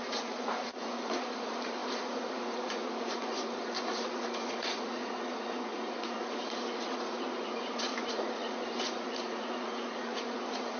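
White slime being pressed, folded and flattened by hand on a stone countertop, giving scattered small sticky clicks and pops, with one sharper pop about four and a half seconds in. A steady low hum runs underneath.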